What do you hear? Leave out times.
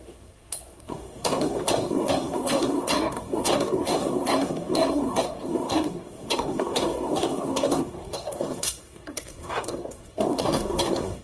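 Electric home sewing machine stitching a seam in several runs of rapid, even stitches, with short pauses between runs.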